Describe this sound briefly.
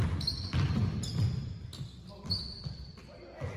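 Basketball dribbled and bouncing on a hardwood gym floor, a run of quick bounces with short high sneaker squeaks, echoing in the hall.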